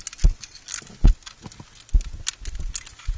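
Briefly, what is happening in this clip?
Rock-climbing handling noise.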